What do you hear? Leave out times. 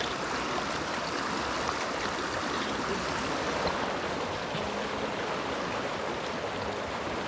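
A fast, shallow river rushing steadily over stones, with a few faint clicks.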